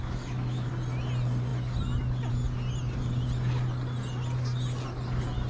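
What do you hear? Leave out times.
Adelie penguin colony calling.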